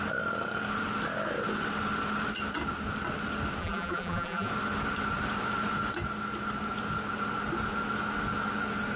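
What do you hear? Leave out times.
Irregular metallic clinks and knocks of tools and a locking C-clamp being handled on a steel welding table, over a steady fan hum.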